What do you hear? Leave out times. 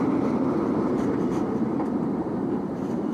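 Articulated electric street tram passing close by on street track.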